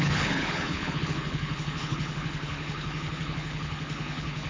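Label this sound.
scooter engine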